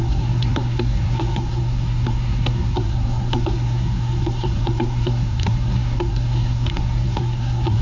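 A steady low hum with faint, irregular ticking clicks, about two or three a second.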